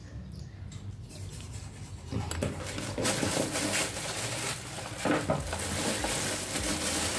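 Clear plastic bag crinkling and rustling around a new sandwich maker as it is handled and lifted out of its foam packaging. It is quiet at first, then loud and steady from about two and a half seconds in, with a few sharper knocks.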